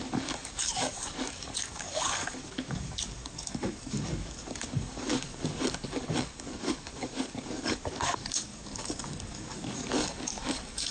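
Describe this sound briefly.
Ice dusted with matcha powder being bitten and chewed: a close run of irregular crisp crunches and crackles.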